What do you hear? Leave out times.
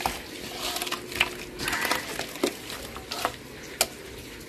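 Wet squelching and slapping as a hand kneads thick masala paste in a large aluminium pot, with irregular short clicks of fingers and paste against the metal.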